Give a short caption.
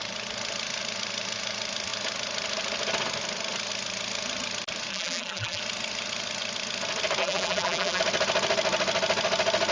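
Kia car engine running with a fast, even ticking over its steady sound.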